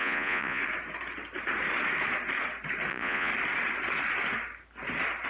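Greasy butcher paper crinkling and rustling as it is pulled open around smoked beef short ribs lifted out with tongs: a steady crackle with brief lulls about four and a half seconds in.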